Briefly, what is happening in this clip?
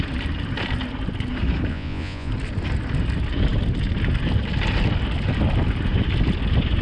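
Wind rushing over the microphone with the rattle and crunch of a mountain bike riding a dirt trail, tyres and frame clattering over bumps.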